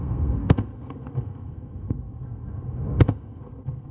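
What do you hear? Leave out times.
Aerial firework shells bursting.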